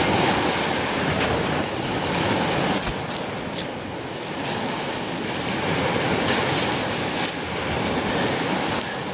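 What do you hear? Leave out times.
Digging, scraping and prying at a chunk of frozen gravelly sediment to free it whole: continuous gritty scraping with many sharp clicks of stones and grit.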